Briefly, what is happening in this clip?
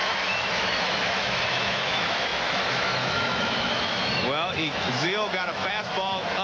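Ballpark crowd noise: a steady murmur of a large stadium crowd.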